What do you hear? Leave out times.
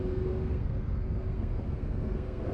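Motorcycle engine running at steady road speed under heavy wind rumble on the bike-mounted microphone.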